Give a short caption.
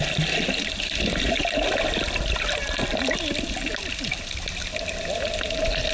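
Water heard from under the surface: muffled sloshing and bubbling, with scattered sharp clicks and a wavering muffled hum.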